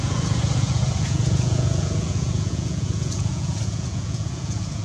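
A motor vehicle's engine running low and steady, swelling about a second or two in and then easing off slowly.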